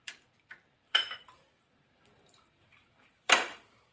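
Metal soup ladle clinking against the pan: a few sharp clinks, one ringing briefly, then a louder clatter about three and a half seconds in as the ladle is set down.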